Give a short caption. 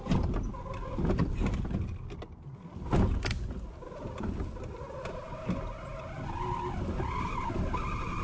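Golf cart creeping down a steep, rough trail: knocks and rattles as it bumps along.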